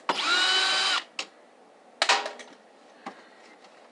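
Cordless drill-driver whining in a burst of about a second as it backs a screw out of a CRT monitor's plastic casing, then a second, shorter run about two seconds in that fades away.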